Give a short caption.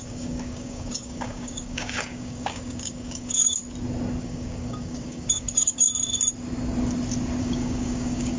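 Metal hand tools clinking and clanking on a truck diesel engine's cylinder head as it is worked on with a spanner.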